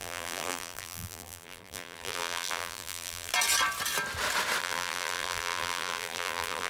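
A shovelful of creek gravel tipped with a crunch onto a half-inch classifier screen set on a water-filled bucket about three and a half seconds in, then the gravel rinsed by hand in the water through the screen: a steady gritty washing and rattling of wet stones for about four seconds.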